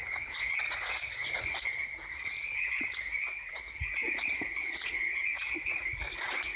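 A faint, continuous chorus of many frogs calling from all directions, a dense high trilling that never lets up. Scattered footsteps and snapping twigs through low brush sound over it.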